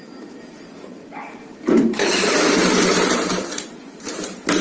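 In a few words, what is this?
sewing machine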